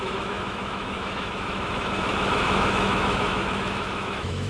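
Heavy vehicle engine running steadily with a dense rumble that swells a little about two to three seconds in. Near the end the sound shifts and a lower steady hum comes in.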